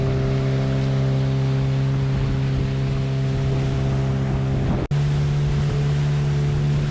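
Outboard motor of a small aluminium boat running steadily at speed, with water rushing along the hull and wind on the microphone. A brief cut comes just past halfway, after which the engine note sits slightly higher.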